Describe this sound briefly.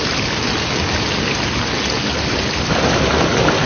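Water pouring out of a bamboo tube and splashing onto soil, heard as a steady hiss. The sound changes abruptly several times.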